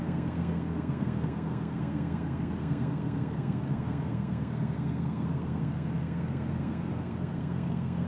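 Steady engine and road noise of a Nissan 240SX (S13) heard inside the cabin while driving at a constant speed.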